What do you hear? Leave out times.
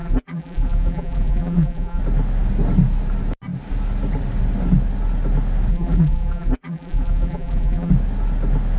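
Rain on a car's roof and windows heard from inside the cabin: a dull, low patter of drops.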